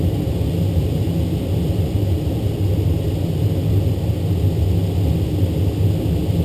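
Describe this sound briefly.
Steady rushing of airflow around the cockpit of a DG-1000 two-seat glider flying fast.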